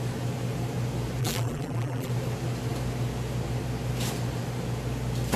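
A steady low mechanical hum, like a kitchen appliance or fan running, with four sharp knocks spread out over it.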